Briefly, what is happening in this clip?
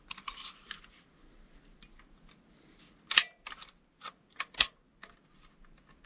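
Plastic clicks, taps and scraping as the guide box shoe (nosepiece) of a Makita autofeed drywall screwdriver is worked into the feed housing by hand, with a few sharper snaps as it is pushed home.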